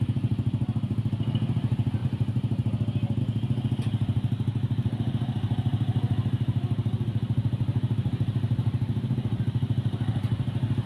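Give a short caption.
A small engine runs steadily nearby with an even low drone.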